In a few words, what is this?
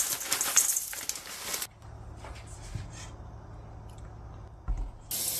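water tap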